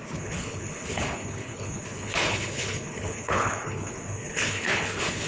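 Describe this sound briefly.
Kitchen knife slicing a cucumber on a cutting board.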